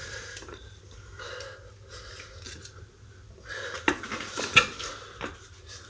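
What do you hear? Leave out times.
Scuffing and rustling of a towel and a solid rubber scooter tyre being worked onto its wheel rim by hand.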